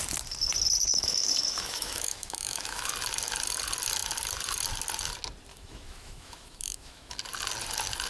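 Feeder spinning reel being cranked to wind in line, in two spells with a quieter pause of about two seconds between them, its whirr wavering with each turn of the handle. About half a second in there is a brief, louder whoosh.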